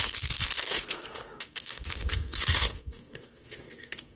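Foil wrapper of a Yu-Gi-Oh Speed Duel booster pack tearing and crinkling as it is ripped open by hand. It comes in two bursts: one that stops about a second in, and another from about two to three seconds in.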